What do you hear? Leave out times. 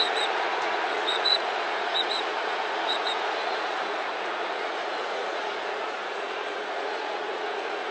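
Steady noise of a large stadium crowd.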